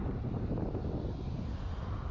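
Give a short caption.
Wind buffeting the microphone over the steady rumble of road traffic passing by.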